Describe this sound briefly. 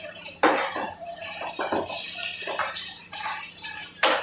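Spatula stirring soya chunks through a thick wet masala in a non-stick kadhai, a soft squelching.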